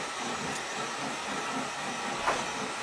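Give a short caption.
Handheld electric heat gun blowing steadily, warming vinyl wrap so it grabs the board, with a couple of faint light knocks.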